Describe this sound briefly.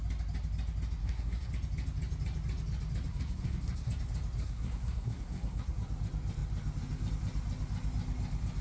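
1978 Chevrolet Monte Carlo's rebuilt carbureted engine idling steadily with a dense, even exhaust beat. The owner says the engine needs timing and carburetor work, as it kept backfiring and would not accelerate.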